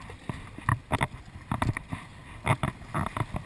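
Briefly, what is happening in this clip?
Whitewater rushing and splashing around a kayak running a rapid, with paddle strokes splashing and water slapping the hull in quick irregular strikes.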